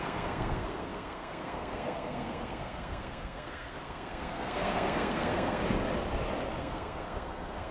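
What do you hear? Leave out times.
Small waves breaking and washing up a shingle beach, with wind buffeting the microphone.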